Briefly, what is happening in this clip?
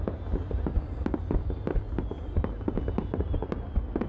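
Fireworks display.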